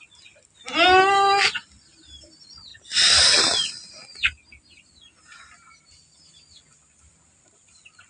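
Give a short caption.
Young goat bleating in short, high calls.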